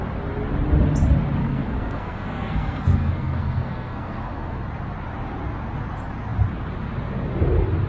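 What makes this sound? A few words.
outdoor ambience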